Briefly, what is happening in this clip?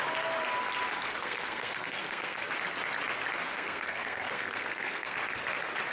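Audience applauding steadily, with a few voices calling out over the clapping now and then.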